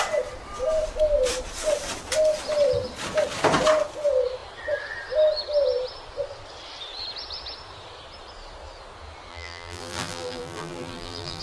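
A bird calls a quick run of short, slightly falling low notes, about two a second, through the first half, with faint higher chirps. Four brief bursts of rustling from paper and a plastic bag being handled are the loudest sounds.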